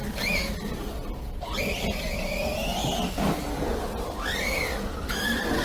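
Brushless electric motor of a Remo Hobby Dinosaurs Master 5 RC monster truck on a 3S battery, whining up and down in pitch several times as the throttle is worked, with a longer held run in the middle.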